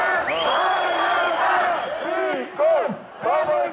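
A large crowd of marchers shouting and cheering, with a shrill whistle held for about a second near the start. From about halfway the crowd falls into a rhythmic slogan chanted in unison, loud bursts with short dips between them.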